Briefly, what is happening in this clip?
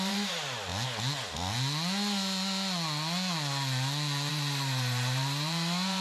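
Two-stroke chainsaw cutting through a large red oak trunk.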